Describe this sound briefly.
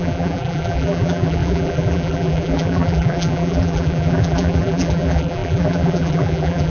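Wood fire burning in a fireplace: a steady low rush with many irregular sharp crackles and pops.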